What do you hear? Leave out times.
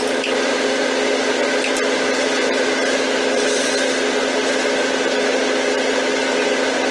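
A steady electrical hum throughout.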